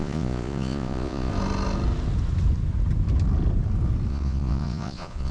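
Wind buffeting the microphone and water rushing past the hull of a 1978 Tartan 34C sailboat running under a double-reefed mainsail in rolling seas, with a low steady hum underneath.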